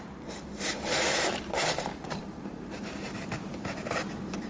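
Cardboard rubbing and scraping inside a homemade shoebox vending machine as its parts and the squishy are moved. There are two brief scrapes, about a second in and again just before two seconds, then only a faint hiss.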